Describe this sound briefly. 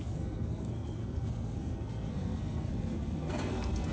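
Steady low rumble of fire apparatus engines running.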